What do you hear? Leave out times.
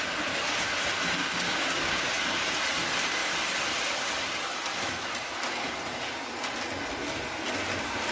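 MTH Rail King O-gauge 2-8-0 steam locomotive pulling passenger cars on three-rail tubular track: a steady mechanical running noise of motor, gears and wheels on the rails. Its sound system has been stripped out, so there are no chuffs or whistle, only the running noise.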